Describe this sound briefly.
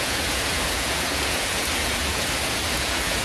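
Steady rain falling, an even hiss that does not change.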